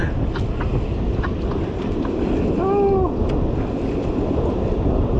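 Wind buffeting the microphone, a loud, rough, uneven rumble. About two and a half seconds in, a short call from a voice rises and falls.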